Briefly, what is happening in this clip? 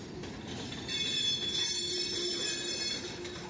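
Freight cars of a mixed manifest train rolling past close by, with a steady rumble of wheels on rail. Wheel flanges squeal against the rail on and off.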